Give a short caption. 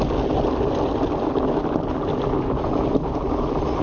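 Fat-bike tyres rolling on a dirt trail with a steady droning hum, mixed with wind rushing over the microphone.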